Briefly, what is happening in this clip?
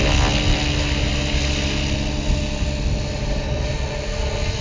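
Align T-Rex 700E electric RC helicopter in flight: the whine of its 12-cell electric motor and drivetrain over the whoosh of the spinning rotor blades.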